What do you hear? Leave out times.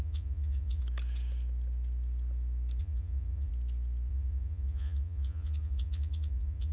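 Computer keyboard keys being typed, in scattered, irregular clicks, over a steady low electrical hum.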